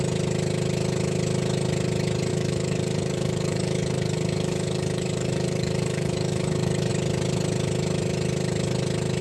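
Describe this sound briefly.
Engine of a motorized outrigger fishing boat running steadily under way, loud and even throughout.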